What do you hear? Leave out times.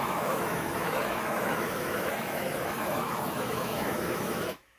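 Handheld gas torch flame hissing steadily as it is swept over wet epoxy to move the poured colours around.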